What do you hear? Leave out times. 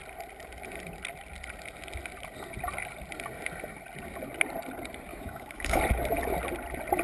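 Muffled rushing and gurgling of water heard underwater, with scattered small clicks and bubbles.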